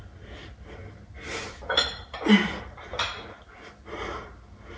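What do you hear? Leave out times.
A man breathing hard from the effort of bicep curls: quick, repeated breaths.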